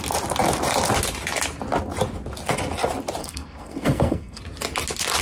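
Packaging crinkling and tearing as it is opened by hand, in irregular rustling bursts that grow louder near the end.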